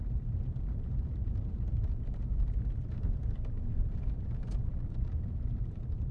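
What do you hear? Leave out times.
Car driving on a wet road in rain, heard from inside the cabin: a steady low rumble of tyres and engine, with faint scattered ticks of raindrops hitting the windshield.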